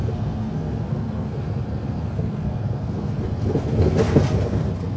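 Caterpillar C13 ACERT diesel engine of a NABI 40-foot transit bus running, heard inside the cabin from the back seats, with a steady low rumble. About three and a half seconds in comes a louder burst of knocks and rattles.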